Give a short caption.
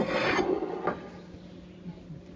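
Kitchen handling sounds.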